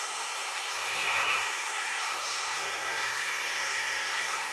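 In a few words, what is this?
power saw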